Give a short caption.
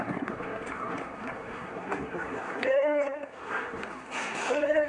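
A player runs in airsoft gear: footsteps and equipment rustling and knocking.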